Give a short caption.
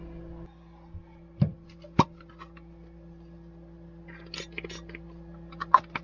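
Kitchen handling sounds at a small gas hob over a steady low hum: scattered knocks and clicks of a frying pan and utensils.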